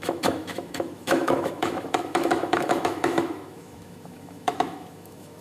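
Raw chicken pieces tipped from a metal mesh strainer into a plastic food-processor bowl: a quick run of light knocks and clicks as the chunks drop in and the strainer bumps the bowl's rim, lasting about three and a half seconds, then one more knock near the end.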